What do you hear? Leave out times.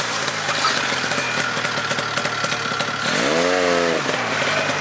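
Snowmobile engine running as the machine drives up, growing steadily louder as it closes in.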